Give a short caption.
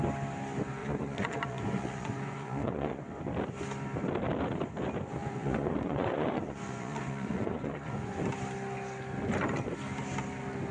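A boat engine running steadily under way, with water rushing and splashing against the hull in repeated surges and wind buffeting the microphone.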